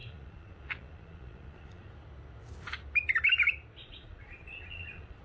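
A caged bulbul calling: a couple of short high chirps, then a loud, quick warbling phrase about two and a half seconds in, followed by a few quieter notes.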